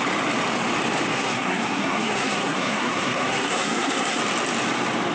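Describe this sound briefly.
Lawn mower engine running steadily.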